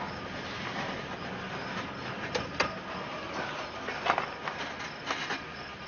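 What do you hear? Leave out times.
Freight train of open-top hopper cars rolling past, its steel wheels clacking on the rails over a steady rolling noise.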